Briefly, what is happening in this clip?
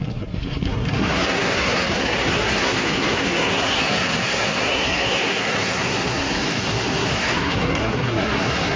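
Freefall wind rushing hard over a skydiver's camera microphone.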